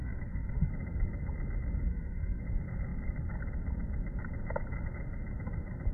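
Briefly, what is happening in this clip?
Steady low outdoor rumble of background noise.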